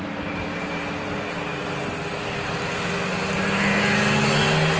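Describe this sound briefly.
Several small two-stroke moped engines running together in a passing procession.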